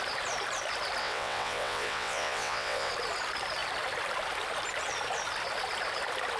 Voznický potok zurčing, birds singing on a sunny April day.
Recorded with Zoom H2n, 2CH, deadcat.
12 April 2019, ~06:00